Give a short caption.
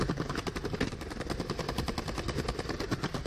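Skateboard wheels rolling over rough street pavement close to the microphone, a rapid continuous rattling clatter.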